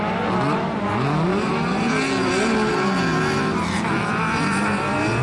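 Several small hatchback autocross cars racing on a dirt track, their engines revving up and down, with several pitches rising and falling over one another.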